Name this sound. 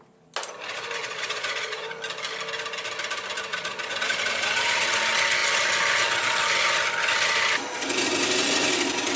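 hand mixer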